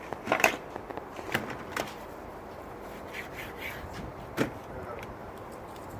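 A few sharp knocks of a kitchen knife against a wooden cutting board while raw chicken is cut up, the loudest about half a second in and another near four and a half seconds in.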